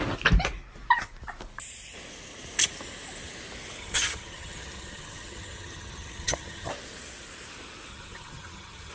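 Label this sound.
garden hose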